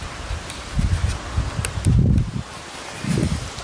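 Wind buffeting the microphone in uneven low rumbling gusts, the strongest about halfway through, with a few faint clicks.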